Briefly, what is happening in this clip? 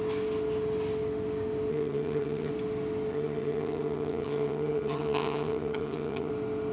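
Loud, steady machine hum with one strong, unchanging pitch and fainter tones around it, with a few faint clinks of a metal spoon against a plate.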